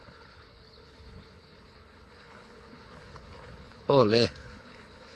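A swarm of honey bees buzzing, a faint steady hum. A man's loud shout of "¡Olé!" comes about four seconds in.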